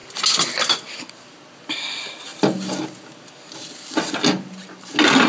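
Kitchen handling noise: a plate and utensils clattering and scraping at an open microwave in a few separate bursts, the loudest near the end.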